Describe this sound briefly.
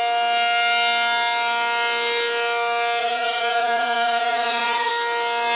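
ACA P-50 rotating electromechanical outdoor warning siren sounding its steady single-tone alert signal during a routine test, the tone swelling as the turning horn sweeps past.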